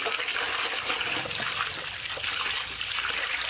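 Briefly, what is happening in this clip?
A stream of water splashing onto raw fish pieces in a stainless steel bowl as a hand rinses them.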